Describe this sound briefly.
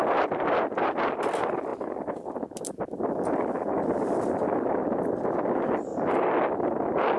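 A 10mm semi-automatic pistol fired at plastic jug targets.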